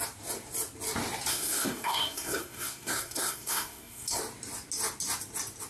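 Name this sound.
razor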